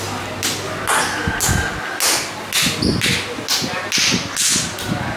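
A run of sharp taps or claps, a little over two a second, fairly even in pace.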